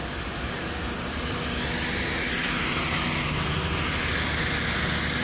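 A steady mechanical rumble with a low hum, growing a little louder around the middle.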